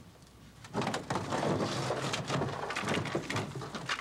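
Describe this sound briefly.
Small aluminum rowboat being shoved over broken shore ice.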